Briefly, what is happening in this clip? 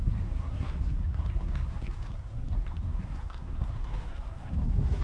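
Small waves lapping and splashing against a lakeshore rock, with a steady low rumble of wind on the microphone.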